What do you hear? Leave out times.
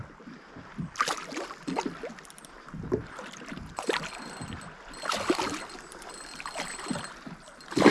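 A big pike thrashing at the surface beside a kayak.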